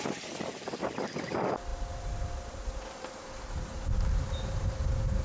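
Outdoor street ambience: an even hiss of noise with a few light clicks. About one and a half seconds in, this gives way to wind rumbling on the microphone with a faint steady hum.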